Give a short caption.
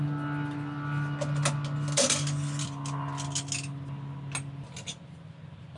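Scattered metallic clinks and taps of tools working a motorcycle wheel on a tire changer.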